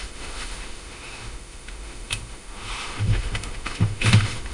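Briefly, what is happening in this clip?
Cliq camping chair being assembled by hand: its metal frame poles clicking and knocking as the nylon seat is pushed onto them, with fabric rustling and low thumping handling noise.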